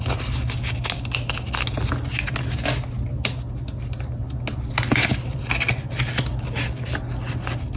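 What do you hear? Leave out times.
Paper banknotes and paper savings envelopes rustling and crinkling as they are handled and folded, with many small ticks and taps.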